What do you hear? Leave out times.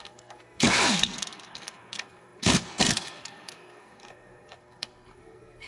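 Cordless power driver run in short spurts, running bolts into the ECM's mounting on a Detroit Diesel Series 60 block.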